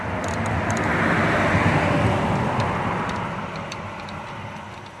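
A broad rushing background noise swells over the first two seconds and fades away. Through it come a few faint ticks from a plug wrench turning a spark plug loose in the lawn tractor's engine head.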